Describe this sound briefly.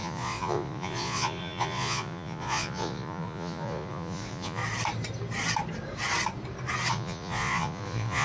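Metal-bristled slicker brush raking through a German Shepherd's long coat.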